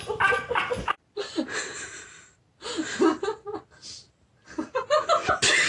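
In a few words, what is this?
laughter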